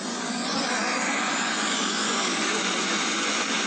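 FM tuner static on 105.6 MHz: a steady hiss with a weak distant station faintly underneath. The hiss grows louder about half a second in.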